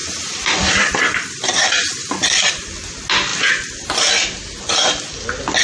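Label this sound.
stirring spoon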